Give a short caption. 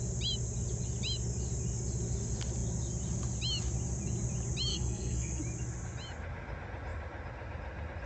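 Outdoor ambience at the mist nets: a steady low rumble like distant traffic or machinery.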